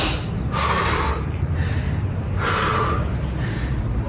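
A man breathing hard after exercise, three heavy breaths in a few seconds as he recovers between sets of planks.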